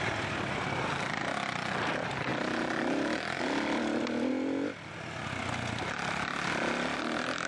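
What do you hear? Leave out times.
SWM 300 enduro motorcycle's single-cylinder four-stroke engine heard from on board, revving hard with its pitch sweeping up through the gears and falling back again and again.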